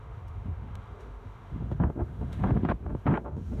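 Wind buffeting a phone's microphone in the open air, a low rumble that turns into strong, irregular gusts about halfway through.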